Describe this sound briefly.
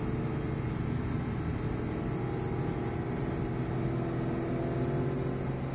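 2010 Dodge Challenger SRT8 with an Arrington Performance 440 cubic-inch stroker V8 running on a chassis dynamometer.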